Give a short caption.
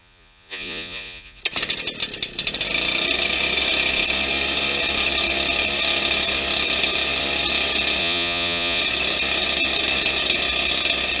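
Echo PB-770 backpack leaf blower's two-stroke engine started.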